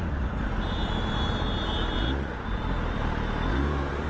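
Kawasaki ZX-10R's inline-four engine at low revs in slow traffic: the revs fall right at the start, then rise again briefly twice, over steady wind and road noise.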